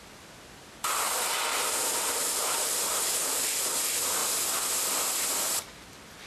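Gravity-feed airbrush spraying ink: a steady hiss of compressed air through the nozzle that starts abruptly about a second in as the trigger is pressed and cuts off abruptly about five seconds later when it is released.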